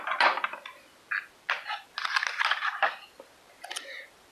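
Crackling and clicking of a plastic pre-roll tube's seal label being peeled off and handled, with one sharp click just under half a second in.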